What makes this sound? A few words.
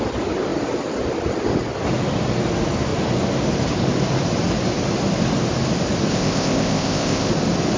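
ambient noise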